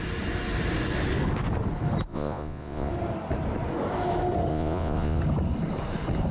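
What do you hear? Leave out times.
A passenger train running into a station and passing close by.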